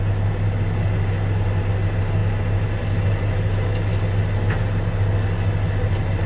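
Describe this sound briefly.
Heavy diesel truck engine idling, a steady low drone heard from inside the cab.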